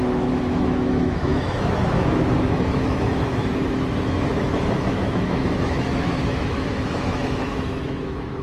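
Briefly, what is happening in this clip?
Union Pacific Big Boy 4014 steam locomotive going past while sounding its chime whistle in long blasts with short breaks. The chord drops in pitch as the engine passes.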